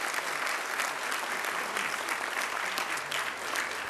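Audience applause: a large room of people clapping steadily.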